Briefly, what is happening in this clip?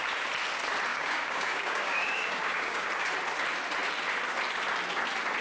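Audience applauding: many hands clapping in a steady, dense patter that holds at full strength throughout.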